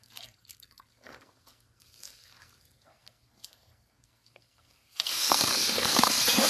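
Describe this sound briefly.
Water is poured in splashes onto dry groundbait in a plastic tub.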